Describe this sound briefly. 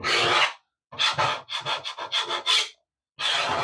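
Plastic squeegee scraping over static-cling window film on glass in a series of short strokes, some in quick runs, pressing out air bubbles and smoothing the film down.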